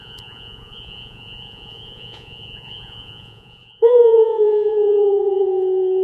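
A steady high-pitched trill of night insects over a low hum. Then, about three and a half seconds in, a loud long howl comes in: one held note sliding slowly down, breaking into a quick wavering at the end.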